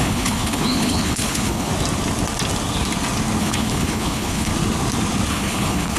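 Open wood fire burning, with a few scattered crackles and sharp pops over a low, steady rumble.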